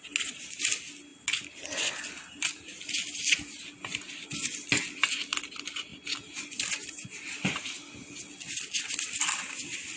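Disposable plastic glove crinkling, with irregular small taps and clicks as fried potato slices are set down one by one in a glass baking dish.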